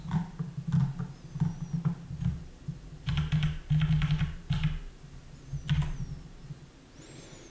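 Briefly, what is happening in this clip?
Computer keyboard typing: scattered keystrokes.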